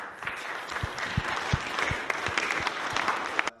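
A room full of people applauding, many hands clapping at once, cutting off suddenly near the end.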